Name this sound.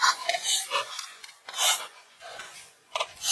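pencil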